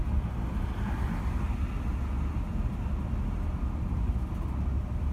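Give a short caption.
Steady road noise of a car driving at freeway speed, heard from inside the car: an even low rumble of tyres and engine that does not change.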